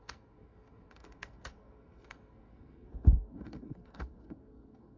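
Plastic CD jewel cases clicking and clacking as they are handled and slid aside, with one heavy thump a little past three seconds in, the loudest sound, and a softer knock about a second later.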